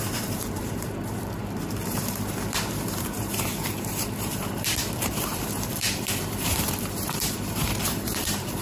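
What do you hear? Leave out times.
Clear plastic packaging bags crinkling and rustling as small water-cooling parts are unwrapped by hand, with scattered sharp crackles and clicks.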